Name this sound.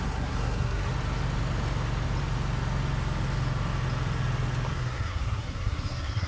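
vehicle engine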